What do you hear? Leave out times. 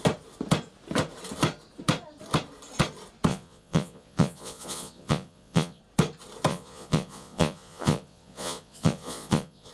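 Wooden masher pounding chopped greens in an enamel pot.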